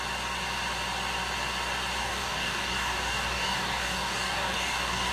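Electric heat gun running steadily: a constant blowing hiss with a faint high whine.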